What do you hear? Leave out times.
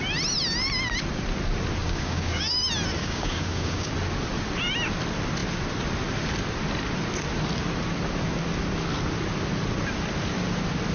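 Three short, wavering, high-pitched animal calls.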